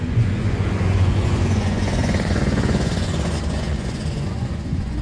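Engine running with a fast, rough pulsing, swelling to its loudest about one to three seconds in.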